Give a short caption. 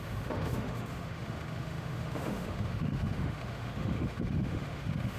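Perkins four-cylinder diesel engine of a 1999 JCB 210S backhoe loader running steadily.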